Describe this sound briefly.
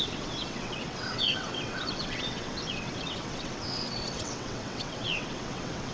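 Dawn chorus of several birds: many short, high, downward-sweeping chirps throughout.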